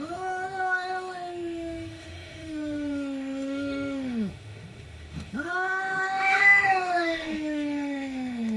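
Cats caterwauling in a face-off: two long, drawn-out yowls of about four seconds each. Each slowly falls in pitch, and the second is louder.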